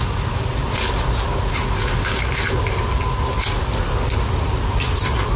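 Clear glitter slime being squeezed and kneaded by hand, giving off faint sticky clicks and pops as it folds and air pockets burst, the sharpest pop a little past halfway.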